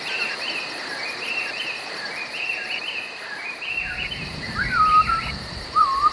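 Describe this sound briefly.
Evening insect chorus, a steady shrill trilling.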